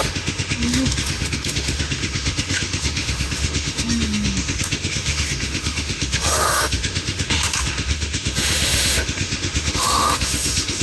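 A small engine running steadily with a low, even pulse, with short sucking sounds of someone eating about six and a half and nine and a half seconds in.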